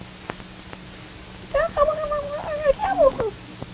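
A puppet character's wordless whining cry, voiced by the puppeteer. It starts a little before halfway as one held note, then breaks upward and falls away in a descending wail.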